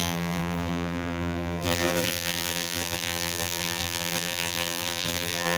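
Shower water running: it comes on suddenly about one and a half seconds in and keeps up a steady rushing hiss.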